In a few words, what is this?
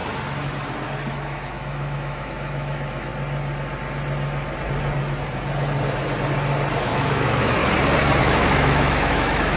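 tractor engine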